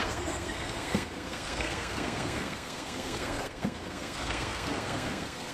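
Berkut 8x8 all-terrain vehicle pushing through a thicket of birch saplings: a dense, steady crackle of branches snapping and scraping against it as it drives, with two sharper cracks about a second and about three and a half seconds in.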